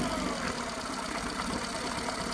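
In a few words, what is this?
outboard motor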